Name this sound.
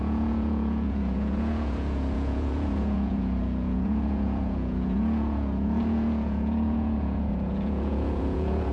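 ATV engine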